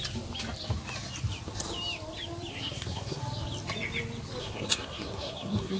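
Chickens calling: many short, quick, high chirps, with a steadier, longer call beginning near the end. A few sharp clicks sound over a low steady rumble.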